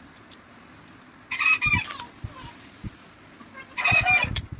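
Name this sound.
bird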